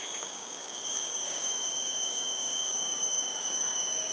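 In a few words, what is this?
insect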